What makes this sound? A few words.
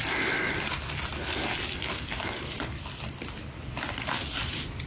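leaf litter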